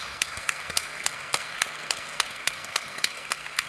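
Audience applauding, with one person's claps close to the microphone standing out as sharp, evenly paced claps about four a second over the general applause.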